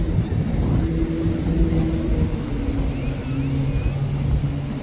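An engine's low, steady hum whose pitch shifts in small steps, over low rumbling wind noise on the microphone.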